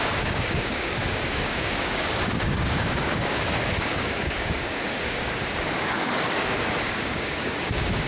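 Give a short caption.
Ocean surf.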